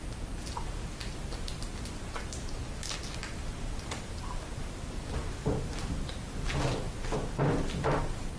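Small candy wrapper crinkling as it is picked open by hand, then a few knocks near the end, the loudest two close together, as fun-size candy bars are pushed around on a tabletop.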